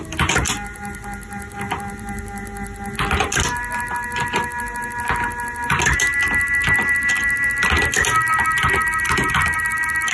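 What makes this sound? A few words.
stepper motor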